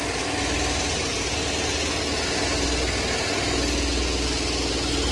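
Steady rush of fast-flowing river water, with a fluctuating low rumble of wind on the microphone.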